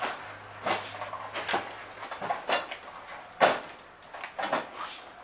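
A scooter with a steel canopy frame being pushed over a porch step onto tiles: a series of knocks and rattles, the loudest about three and a half seconds in.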